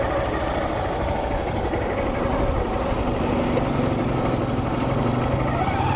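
Honda CG 160 Start motorcycle riding at low speed: its single-cylinder engine runs under a steady rush of wind and road noise. The engine hum comes through more clearly in the second half.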